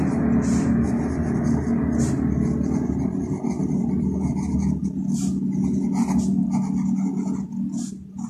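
Pen nib scratching across lined notebook paper in short cursive strokes, over a steady low hum that fades out about seven seconds in.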